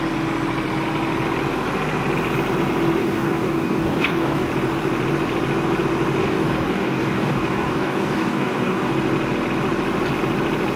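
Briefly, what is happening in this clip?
Bobcat 418 mini excavator's small diesel engine running steadily while it digs with the boom and bucket, its pitch shifting slightly under hydraulic load.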